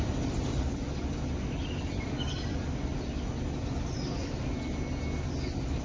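Steady low hum and rumble of a Hong Kong Light Rail train at a platform, with a few faint high chirps over it.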